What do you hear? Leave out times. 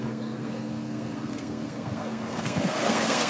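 A large sailing yacht's engine hums steadily as it manoeuvres.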